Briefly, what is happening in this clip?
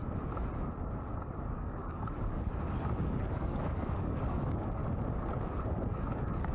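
Steady, loud wind rush buffeting the microphone of a camera on a moving bicycle: a dense low rumble with little high end.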